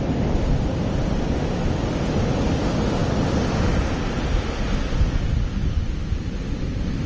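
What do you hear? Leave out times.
Ocean surf breaking and washing in at the foot of a sea cliff, a steady rushing noise, with wind buffeting the microphone as a low rumble.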